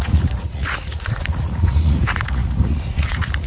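Footsteps crunching along a gravel road, irregular steps over a low rumble on the microphone.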